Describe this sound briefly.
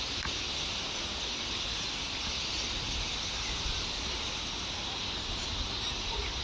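Outdoor background noise.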